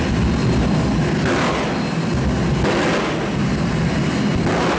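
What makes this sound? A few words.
drag car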